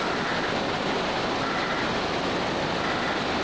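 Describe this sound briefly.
Steady rushing of sea surf and wind.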